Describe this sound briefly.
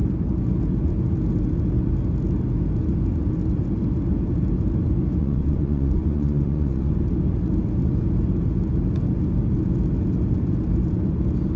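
Steady cabin noise inside a Boeing 737-800 in flight with flaps extended for approach: a constant low rumble from its CFM56-7B turbofan engines and the airflow, with a faint hiss above it.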